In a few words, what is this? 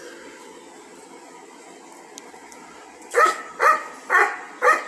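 dog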